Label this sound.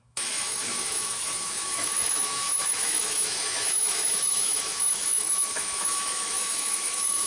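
vacuum cleaner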